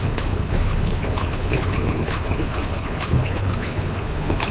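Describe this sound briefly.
Close-miked wet eating sounds: balut (boiled fertilised duck egg) and rice eaten by hand, with chewing, squishing and sticky clicks of saucy fingers and lips.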